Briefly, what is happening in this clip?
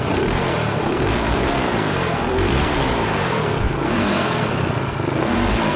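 Hopped-up Harbor Freight Predator Ghost 212cc single-cylinder engine, built with a stage 5 head, .308 cam and 28 mm Mikuni carb and running on 110 race gas.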